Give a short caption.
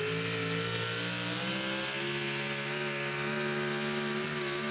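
Supercharged engine of a 6,200 lb 4x4 pulling truck running flat out as it drags the weight-transfer sled.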